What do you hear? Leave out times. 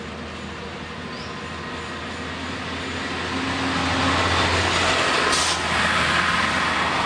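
Road traffic.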